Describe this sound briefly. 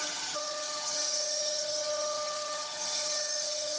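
CNC router spindle running with a steady high whine while its bit carves a relief pattern into a solid wood door panel, with a hiss of cutting over the top.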